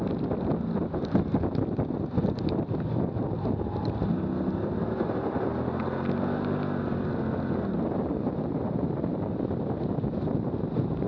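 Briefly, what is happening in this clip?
Strong wind noise on a bumper-mounted camera's microphone over the roar of tyres on track asphalt at speed. The car's engine note comes through several times, rising and falling in pitch.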